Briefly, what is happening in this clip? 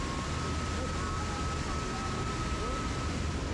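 Steady rushing roar of a large waterfall, the partly frozen Fukuroda Falls, with water still pouring down through the ice into the pool below.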